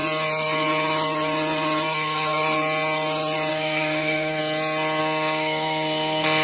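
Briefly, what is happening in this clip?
ME9100 pneumatic air scribe fitted with a muffler, running steadily as its carbide needle chips concretion rock away from a fossil crab.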